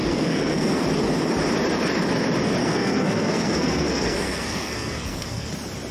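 Ocean surf: a wave rushes in, swelling about half a second in, peaking midway and fading away.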